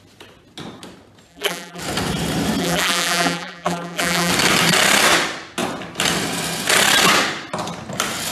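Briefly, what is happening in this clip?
Impact wrench tightening an ATV wheel's lug nuts onto a wheel spacer.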